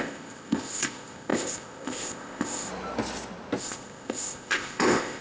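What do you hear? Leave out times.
Small tools and a phone being picked up and set down on a workbench mat: a run of knocks and clatters.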